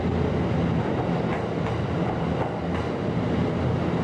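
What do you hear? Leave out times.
E001 series Train Suite Shiki-shima cars rolling past, a steady rumble of wheels on rail with some clickety-clack.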